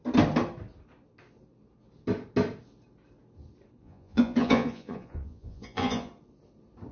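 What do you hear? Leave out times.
Kitchen clatter: scattered knocks and clinks of cookware and utensils being handled.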